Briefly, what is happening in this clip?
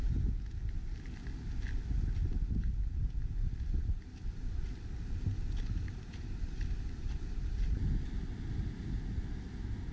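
Wind buffeting the microphone.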